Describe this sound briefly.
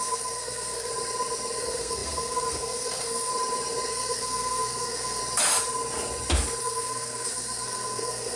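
KitchenAid Professional bowl-lift stand mixer running at a steady speed with a constant motor whine, its flat beater churning thick pound cake batter in the steel bowl.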